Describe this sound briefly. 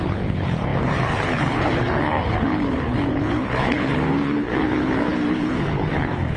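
Motocross bike engine heard from on board, revving hard and dropping back again and again as the rider accelerates and backs off around a dirt track.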